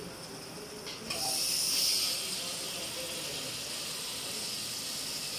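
Raw beef pieces sizzling as they drop into hot oil and fried spice paste in a pressure cooker. The sizzle jumps up suddenly about a second in, then settles to a steady hiss.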